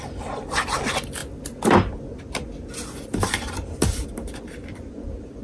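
Cardstock being handled and slid against paper and the desk, a soft rubbing rustle, with one sharp tap a little over one and a half seconds in and a couple of lighter taps about three and a half seconds in as the card is set down and the panel pressed into place.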